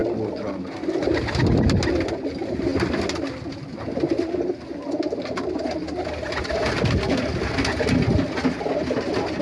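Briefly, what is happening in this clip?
Many domestic pigeons cooing together without a break, a dense overlapping murmur of low calls. A few short thumps cut through it.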